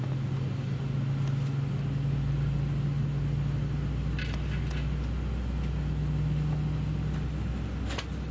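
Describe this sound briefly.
Airbus A319 jet engine spooling up during engine start, heard inside the cabin.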